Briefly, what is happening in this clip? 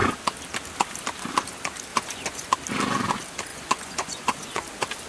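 Hooves of a carriage horse clip-clopping at a walk on an asphalt road, a steady, even rhythm of sharp strikes.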